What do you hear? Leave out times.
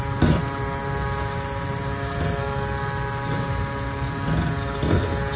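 KitchenAid immersion blender running steadily in a bowl of cold-process soap batter, a steady motor hum, as the oils and lye are blended toward trace.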